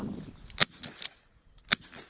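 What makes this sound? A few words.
shotgun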